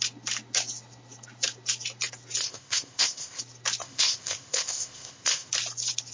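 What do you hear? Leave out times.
A tarot deck shuffled by hand.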